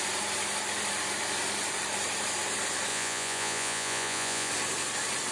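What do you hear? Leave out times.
Band sawmill machinery running steadily.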